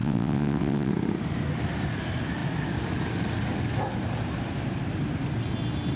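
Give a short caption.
Several motorcycles riding past one after another, their engines running.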